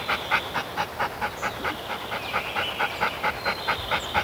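A dog panting quickly and faintly, about five breaths a second: an old dog tired out by the heat.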